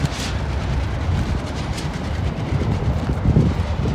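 Steady low outdoor rumble with some wind on the microphone, and a few faint clicks.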